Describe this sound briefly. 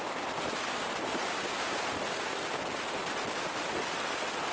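Steady rushing roar of wind over a moving microphone at downhill speed.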